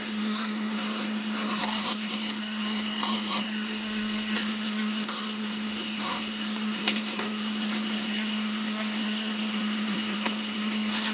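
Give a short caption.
Workshop room tone.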